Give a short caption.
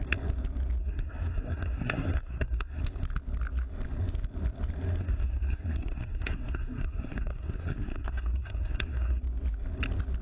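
Steady wind rumble on the microphone while riding a cyclocross bike, under the bike's road noise, with scattered small clicks and rattles throughout.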